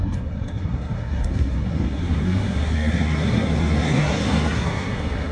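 A car driving: steady engine drone with tyre and road noise that swells to a peak about three and a half seconds in and then eases off.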